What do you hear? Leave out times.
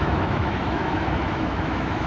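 Boeing 787-8 Dreamliner's Rolls-Royce Trent 1000 jet engines running steadily at low power as the airliner rolls slowly along the runway. It is a steady broad rush with a low hum underneath.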